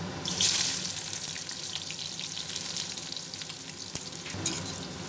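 Sliced onions dropped into hot oil in a kadai, hitting the oil with a sudden loud sizzle about half a second in, then frying with a steady crackling sizzle.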